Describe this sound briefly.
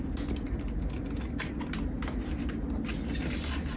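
Paper rustling and sliding as the pages of a glossy album photobook are turned and folded poster inserts are handled on a wooden table, with light ticks and one sharper tap late on, over a steady low room hum.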